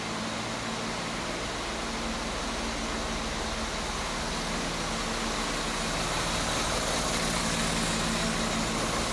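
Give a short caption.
A diesel engine idling steadily, with a constant low hum.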